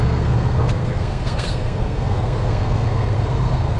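Peterbilt semi truck's diesel engine heard from inside the cab, a steady low drone. About a second in it changes to a slightly different, softer rumble, with one brief sharp noise shortly after.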